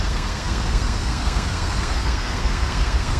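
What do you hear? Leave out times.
Steady outdoor rushing noise.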